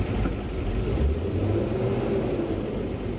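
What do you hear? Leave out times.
Heavy diesel truck engine running, a steady low rumble.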